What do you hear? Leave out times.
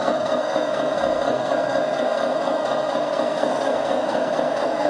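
Simulated truck diesel engine idling from the RC model's sound module, played through its small speaker: a steady, fast-pulsing idle whose pitch sags briefly a few times.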